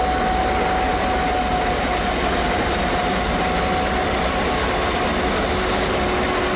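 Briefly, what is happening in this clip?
Claas Jaguar 990 forage harvester running steadily, a low drone carrying several high whining tones that hold level throughout.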